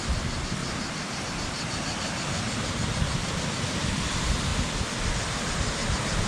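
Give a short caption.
Steady rush of sea surf breaking on a rocky shore, with wind buffeting the microphone.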